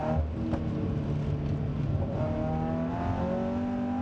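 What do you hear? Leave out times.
Toyota GT86's FA20 2.0-litre flat-four engine heard from inside the cabin under hard track driving, revving up through the gears again and again, each climb in pitch broken by a gear change or easing off for a corner.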